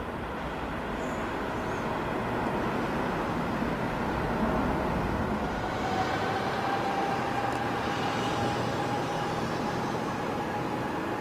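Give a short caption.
Boeing 777 Freighter's twin GE90 jet engines at takeoff thrust as it rolls past and lifts off.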